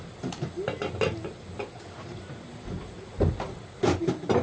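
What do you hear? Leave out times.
Scattered knocks and clatter of pots, bowls and dishes being moved and set down, with bare footsteps on a wooden plank floor.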